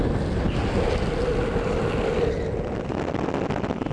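Wind rushing over the microphone on a moving downhill longboard, over the rolling noise of urethane longboard wheels on asphalt. A steady tone rises out of the noise from about a second in and fades about two and a half seconds in.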